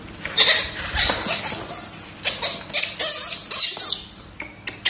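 Baby monkey screaming in a string of shrill, high-pitched squeals for about four seconds, then a few short squeaks near the end.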